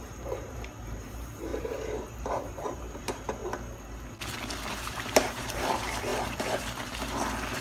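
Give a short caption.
A spatula stirring thick rava kichadi (semolina with vegetables) in a pan, with frequent sharp scrapes and knocks against the pan over a sizzle from the cooking mixture.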